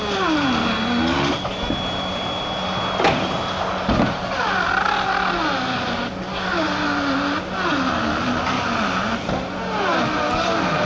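Handheld router cutting through OSB roof decking. Its motor pitch sags and recovers again and again as it loads up in the cut. Two sharp knocks come about three and four seconds in.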